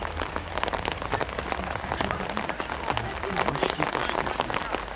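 Rain pattering steadily on a surface close to the microphone: a dense, even crackle of drops over a low rumble.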